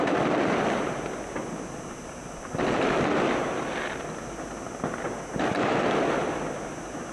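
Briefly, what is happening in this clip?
Aerial firework shells bursting in a large display.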